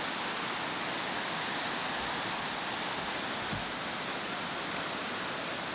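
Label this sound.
floodwater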